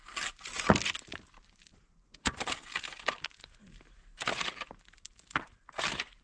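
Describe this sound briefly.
A long-handled pick chopping into dry, stony earth.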